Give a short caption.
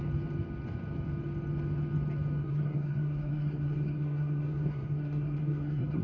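Jet airliner's engines and airflow heard from inside the cabin during the landing roll: a loud, steady drone with a low hum and several high whining tones.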